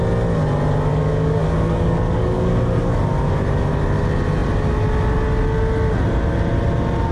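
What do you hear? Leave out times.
A nitrous-fed V8 sedan at full throttle in a highway roll race.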